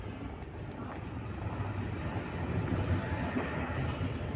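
Freight train of open-top wagons rolling along the adjacent track: a steady, dense low rumble of wheels on rails that swells slightly midway.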